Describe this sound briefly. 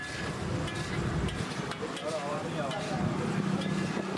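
Egg mixture sizzling on a large hot flat griddle, a steady hiss, with a metal spatula scraping across it and a few sharp clinks against the griddle.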